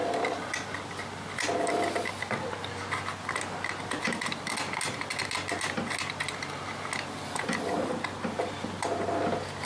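Irregular small clicks and taps of a screwdriver and small screws worked against a circuit board and the metal inverter housing of a Tesla drive unit, as the board is positioned for its first screws. The clicks come thickest from about three and a half to six and a half seconds in.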